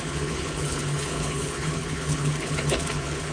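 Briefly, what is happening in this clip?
A steady motor drone with a constant low hum, with scattered light clicks and patters of twigs and dry nest material falling as a bird's nest is pulled down inside a chimney.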